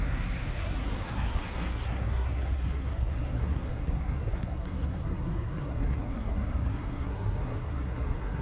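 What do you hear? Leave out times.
City road traffic on wet streets: a steady low rumble of engines and tyre hiss.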